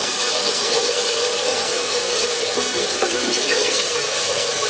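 Bathroom tap running steadily into a sink.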